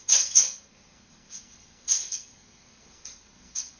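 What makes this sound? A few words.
transmitter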